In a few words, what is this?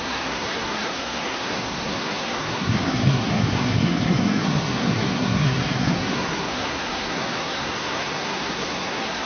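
thunderstorm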